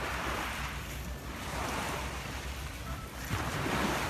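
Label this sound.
waves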